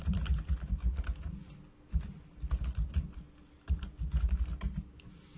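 Typing on a computer keyboard: irregular runs of keystrokes with dull thuds, pausing briefly about two seconds in and again just before four seconds, then a brief soft hiss near the end.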